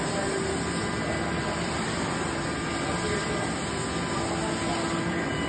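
Mori Seiki NMV-3000 five-axis vertical machining center running a cutting cycle, with its spindle turning and flood coolant spraying onto the workpiece: a steady, even machine noise with a low hum in it.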